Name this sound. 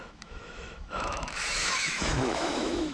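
breathing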